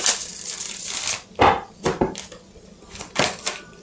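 A deck of tarot cards being shuffled by hand: a soft papery rustle, then a string of irregular card snaps and taps, the sharpest about one and a half seconds in.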